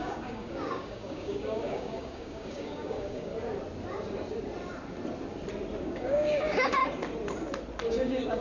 Leuven, Belgique - Commercial artery
People discussing on the main commercial artery, children running and screaming.
Leuven, Belgium, 13 October 2018